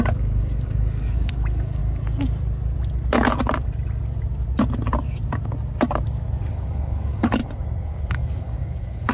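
Short, sharp splashes and clicks, about seven of them spaced irregularly, as mud snails are plucked by hand out of shallow muddy water. A steady low rumble runs underneath.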